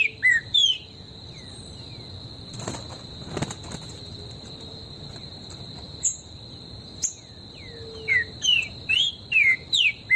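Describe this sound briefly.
Green-winged saltator (trinca-ferro) singing three bursts of quick, loud, falling notes.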